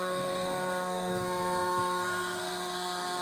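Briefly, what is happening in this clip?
Motor and propeller of a layered-foam RC aircraft shaped like an Angry Bird, buzzing steadily as it flies overhead.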